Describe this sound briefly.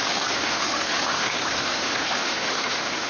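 A stream of water flowing steadily: an even, unbroken wash of moving water, mostly high and bright with hardly any low rumble.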